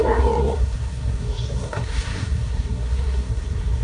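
A single short, high-pitched vocal call lasting under a second at the start, then only faint room noise with a low hum and a few light ticks.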